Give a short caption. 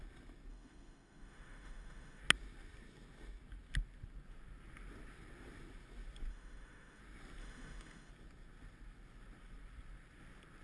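Snowboard sliding and turning through deep powder snow, a steady swishing hiss under the board, broken by a few sharp knocks.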